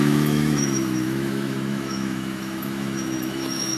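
Motorcycle engine running at low revs as the bike circles slowly, its pitch gently rising and falling with the throttle.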